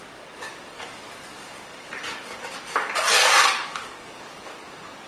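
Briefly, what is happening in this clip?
Plywood sliding and rubbing against plywood as a jig part is pushed along a wooden fence.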